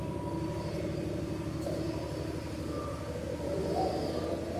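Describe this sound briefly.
A steady low mechanical hum with an even, buzzy drone.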